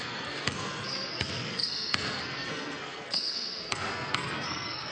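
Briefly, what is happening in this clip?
Basketball game sounds in a large gym.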